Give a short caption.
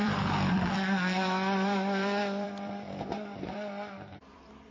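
Small hatchback rally car driven flat out on a tarmac stage, its engine revving hard, the pitch climbing and dropping through gear changes and lifts as it approaches and passes.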